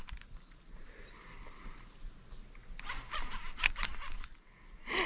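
Baitcasting reel spool whirring in quick runs of rapid clicks as fishing line runs through it, a short one at the start and a longer, louder one about three seconds in. A brief pitched squeak comes near the end.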